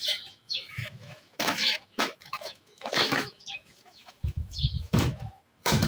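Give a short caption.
Cleaver slicing and shaving the husk off young green coconuts on a wooden chopping block.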